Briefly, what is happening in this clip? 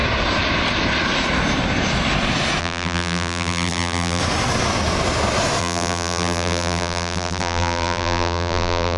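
Boeing 737-300's CFM56 turbofan engines on landing approach as the jet flies past.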